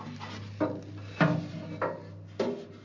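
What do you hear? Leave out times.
A cogged rubber V-belt being worked by hand onto a motor pulley inside a jointer's sheet-metal base: rubbing and scraping, with many irregular knocks and clicks as the belt and hands bump the pulley and cabinet.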